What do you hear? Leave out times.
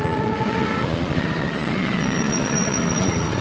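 Motorcycle engine and road noise while riding through city traffic, with vehicle horns sounding briefly a few times.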